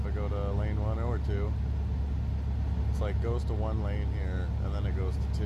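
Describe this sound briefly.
Semi truck's heavy diesel engine idling steadily, heard from inside the cab as a low drone.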